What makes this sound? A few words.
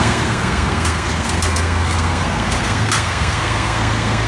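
road traffic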